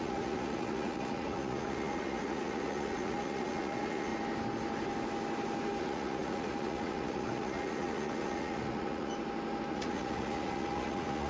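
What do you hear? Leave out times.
Haas TL-15 CNC lathe running under power: a steady machine hum with a constant whine.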